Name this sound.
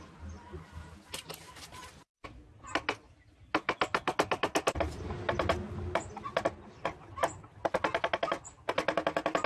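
chisel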